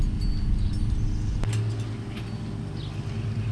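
A small hand garden tool digging and scraping in rocky soil at the base of a fence to pull out a young rose, with the low rumble of the phone being handled. A single sharp click comes a little under one and a half seconds in, then a steady low hum.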